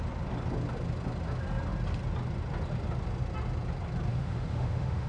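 A steady low engine rumble that holds an even level throughout.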